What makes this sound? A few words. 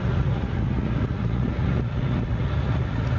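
diesel locomotive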